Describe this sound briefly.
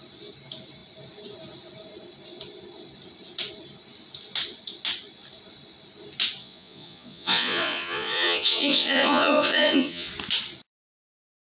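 Plastic acrylic paint marker being handled.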